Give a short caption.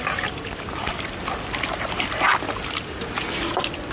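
Wet squelching and slapping of a hand mixing mutton pieces into a thick yogurt and spice marinade in a large metal pot, with a couple of sharp clicks.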